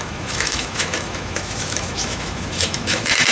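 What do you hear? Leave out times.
Glitter-vinyl-covered grosgrain ribbon rustling and crinkling as it is folded back and forth by hand.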